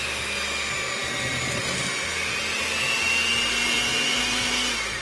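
Hamilton Beach electric hand mixer running steadily with a high whine, its beaters churning thick peanut butter cookie dough, then winding down near the end.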